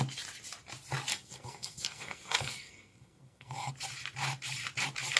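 Scissors snipping through sheets of paper in a run of short strokes, pausing about three seconds in, then paper rustling as the sheets are handled.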